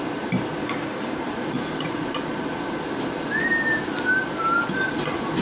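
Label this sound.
cutlery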